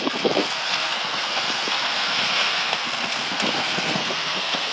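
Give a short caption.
Small waves washing in over a rocky shore, a steady rush of surf.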